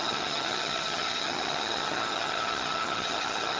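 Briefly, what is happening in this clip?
Aircraft turbine engine running steadily: a high, unchanging whine with several fixed tones over an even rush of noise.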